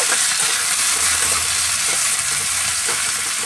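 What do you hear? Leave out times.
Sliced onions sizzling as they fry in hot oil in a kadai, with a metal spatula scraping and clicking against the pan as they are stirred.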